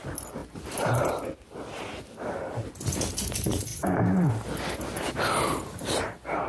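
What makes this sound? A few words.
dog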